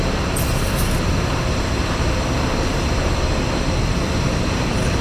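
Semi-truck's diesel engine running steadily while the rig creeps through a lot, heard from the cab. There is a brief high hiss about half a second in.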